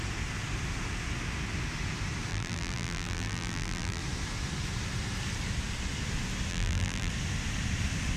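Waterfall spilling over a weir, a steady rushing hiss of falling water with some low rumble.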